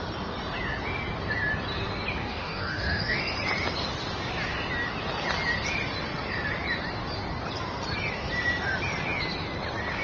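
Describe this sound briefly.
Small birds chirping and twittering over a steady background hiss, many quick high chirps throughout.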